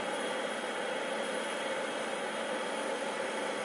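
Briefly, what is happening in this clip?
Air Tractor agricultural plane's Pratt & Whitney PT6A turboprop taxiing in.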